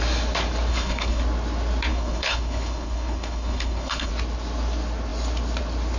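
White cardboard inserts and lid of a phone box being lifted and handled on a desk, giving light clicks and taps with four sharper knocks, the loudest about two and a half seconds in, over a steady low hum.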